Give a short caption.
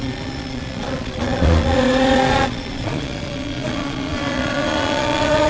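Aston Martin DBR9 race car's 6.0-litre V12, heard from inside the cockpit, running hard at high revs.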